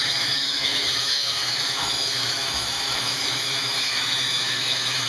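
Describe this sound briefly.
Angle grinder with a cut-off wheel running steadily and slicing through the van's sheet-metal body panel, a continuous high-pitched cutting noise.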